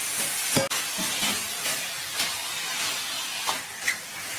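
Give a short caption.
Raw chicken pieces sizzling with a steady hiss as they land in a hot pan of fried masala.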